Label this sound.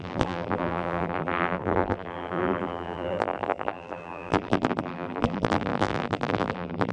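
fireworks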